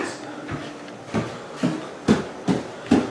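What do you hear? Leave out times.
Footsteps climbing a flight of stairs with painted treads.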